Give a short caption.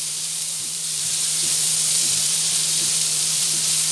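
Sliced onions sizzling steadily as they fry in melted butter in a nonstick frying pan, stirred with a plastic slotted spatula.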